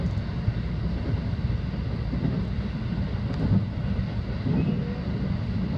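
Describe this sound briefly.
Electric commuter train running along the line, heard inside the front car: a steady low rumble of wheels on rails and running gear, with a faint steady high whine.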